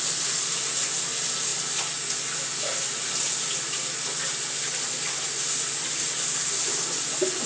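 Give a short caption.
Kitchen tap running as a cooking utensil is rinsed under it.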